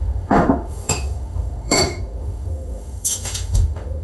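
A spoon clinking against a cup while raisins are spooned onto rice pudding. There are a few separate clinks, the sharpest and most ringing about two seconds in, then a quick run of taps near the end.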